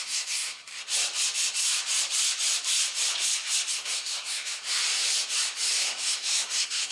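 Sandpaper rubbed by hand over body filler (Bondo) on a car's steel quarter panel, a fast back-and-forth scratching of about four to five strokes a second, with a brief pause about a second in. It is light hand sanding to clean up and feather a sharp edge in the filler.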